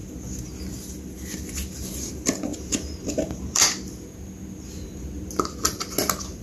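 Handling noise from a turbocharger and its red plastic port caps: a scatter of short sharp clicks and taps, one louder click a little over halfway in and a quick run of them near the end.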